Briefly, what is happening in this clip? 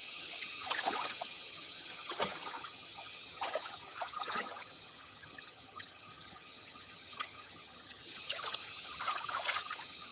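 Hands splashing and sloshing in a shallow rocky stream, with water trickling around the stones, over a steady high-pitched insect buzz.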